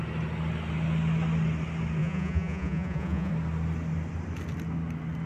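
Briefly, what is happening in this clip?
A steady low hum of an engine running evenly.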